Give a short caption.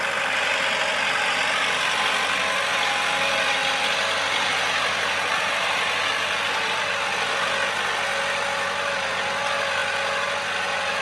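Kubota L4708 47-horsepower diesel tractor engine running under load while pulling a disc plough through the soil.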